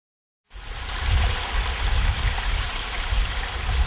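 Water running in a narrow open channel: a steady rushing hiss with a low rumble underneath, cutting in suddenly just under a second in.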